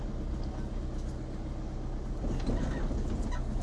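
Vehicle engine running steadily with road noise, heard from inside the cabin while driving slowly.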